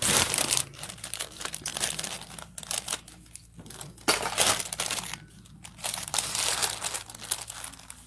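Crinkling and rustling of paper tickets handled and rummaged through by hand, in irregular bursts.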